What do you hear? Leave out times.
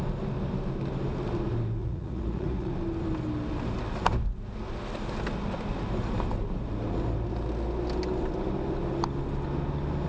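Renault Mégane RS250's turbocharged four-cylinder engine heard from inside the cabin while driven hard on track, revs climbing and falling, with tyre and road noise underneath.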